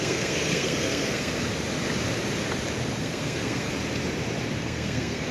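Sea surf washing against a rocky shore: a steady rushing noise that swells slightly about half a second in.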